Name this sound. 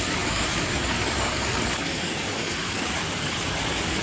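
rain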